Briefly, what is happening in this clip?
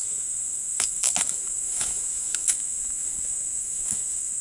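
Steady high-pitched chorus of crickets.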